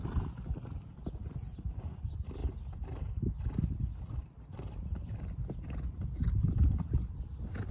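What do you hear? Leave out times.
A horse cantering on a sand arena: the beat of its hooves on the footing.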